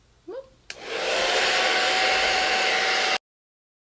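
Handheld hair dryer switched on with a click about a second in, then running on warm as a steady rushing blow with a faint whine, drying hairspray along a lace wig's hairline. The sound cuts off suddenly near the end.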